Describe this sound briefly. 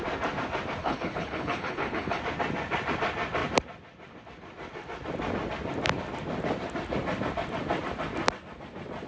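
Steam-hauled passenger train running along the line: a steady rush of wheel-on-rail noise and moving air, broken by several sharp clicks and a couple of sudden brief drops in level.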